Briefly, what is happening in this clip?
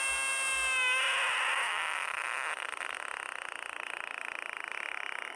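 A frog screaming while held in a hand, the distress call frogs give when grabbed.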